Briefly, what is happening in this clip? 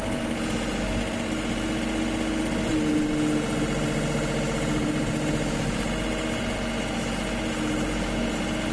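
Case CX39B mini excavator's diesel engine running steadily, heard from the cab.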